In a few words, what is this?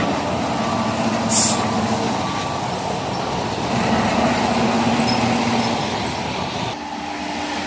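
dump truck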